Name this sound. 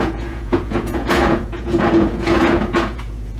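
tools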